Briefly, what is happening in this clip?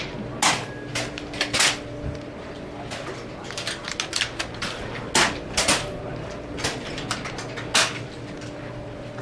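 PCP air rifles fitted with moderators firing shot after shot.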